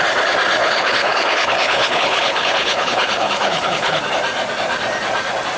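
Model N&W 611 steam locomotive's onboard sound system chuffing fast and evenly over the rolling of its wheels on the track, fading slowly as the engine moves away and its freight cars roll past.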